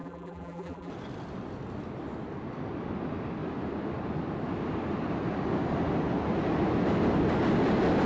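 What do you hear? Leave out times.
An elevated 7 subway train passing on the steel el structure, heard from the street directly beneath.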